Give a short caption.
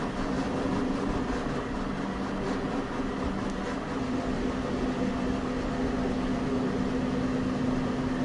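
Enclosed FDM 3D printer running a print: a steady hum of fans and stepper motors.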